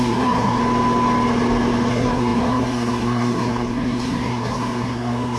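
Steady mechanical hum with a thin, faint high tone, unchanging throughout.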